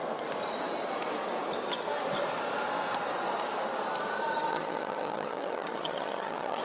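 Busy badminton hall with several courts in play: a steady echoing din of play and distant voices, with sharp clicks of shuttlecocks struck by rackets and short high squeaks of shoes on the wooden floor.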